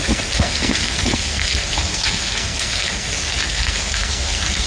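Chicken wings frying in oil in a stainless steel skillet: a steady sizzle full of small crackling pops, with one sharp knock about half a second in.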